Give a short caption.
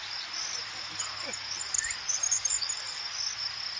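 Steady, high-pitched insect chirring, cricket-like and pulsing regularly.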